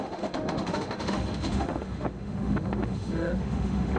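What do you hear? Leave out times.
Riders screaming and yelling on a steel roller coaster, the Demon, over the train's running rumble and rushing wind on the microphone.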